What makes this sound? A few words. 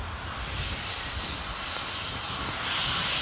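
hiss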